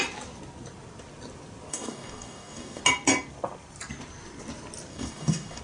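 Metal spoon clinking and scraping against a ceramic soup bowl: a few separate sharp clinks, one near the start, one about two seconds in, and a quick pair about three seconds in, with lighter taps after.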